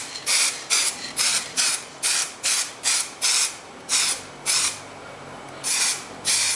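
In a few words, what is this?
spray can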